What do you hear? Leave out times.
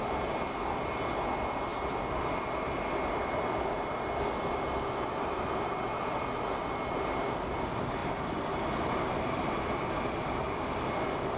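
Inside a Washington Metro 7000-series railcar running at speed through the tunnel: a steady, loud rumble and roar of wheels on rail.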